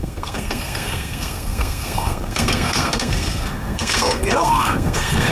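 A white plastic drain nut being screwed by hand onto a kitchen sink basket strainer: a few light clicks and scrapes of plastic on the threads, with a brief muttered voice a little before the end.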